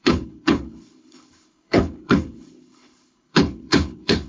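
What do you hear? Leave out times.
Metal lathe running steadily while taking a light facing cut on a rough cylinder casting held on a mandrel.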